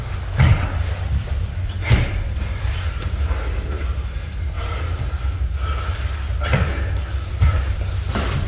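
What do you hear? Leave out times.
Two people grappling on foam mats: bodies shifting and knocking against the mat, with heavy breathing and effort noises.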